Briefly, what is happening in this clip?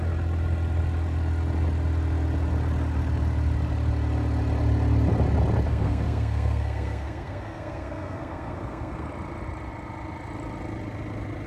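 Motor vehicle engine running with a steady low drone.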